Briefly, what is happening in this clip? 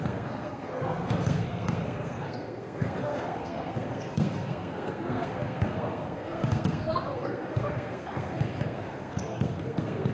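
Several basketballs bouncing on a hardwood gym floor during warm-ups, an irregular run of thumps, over the low chatter of people talking in the gym.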